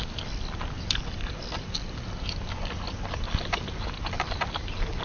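Bare fingers mixing and squeezing fried rice vermicelli, smashed tempeh and sambal in a stone bowl, making irregular soft wet clicks and light scrapes.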